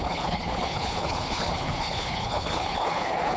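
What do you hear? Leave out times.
Honda CBR600RR inline-four running on the move under heavy wind rush over the camera microphone.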